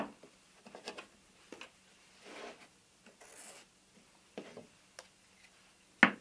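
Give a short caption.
Wooden MDF mold pieces knocked and slid against each other and the workbench, with a pencil scratching marks onto the MDF. Scattered light knocks and clicks.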